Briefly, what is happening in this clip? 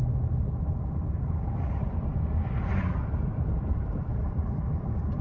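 Car engine and road noise heard from inside the cabin while driving. The noise fades as the car slows almost to a stop.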